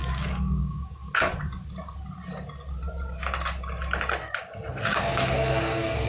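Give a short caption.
Refrigerator hermetic compressor, wired straight to mains through its starter relay, starting up and running with a low steady hum.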